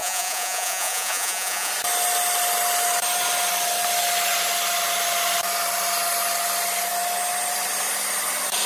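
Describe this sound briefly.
Bandsaw running steadily while its blade cuts curved shapes from a wooden board, with a steady hum and a faint whine that comes and goes.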